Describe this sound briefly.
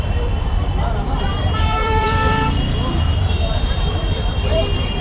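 Street traffic of auto-rickshaws and cars with a steady low rumble, and vehicle horns honking several times.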